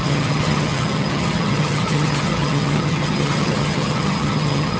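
Commercial drum coffee roaster running with a steady whirring hum from its rotating drum and fans, its gas burner shut off while the batch coasts toward the drop.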